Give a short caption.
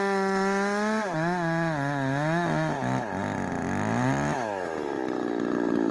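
Dolmar PS-5100S 50cc two-stroke chainsaw with a 20-inch bar and full-chisel chain bucking a hackberry log. The engine runs hard and its pitch rises and dips over and over as the chain bites.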